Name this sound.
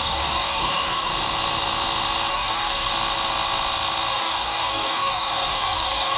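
air compressor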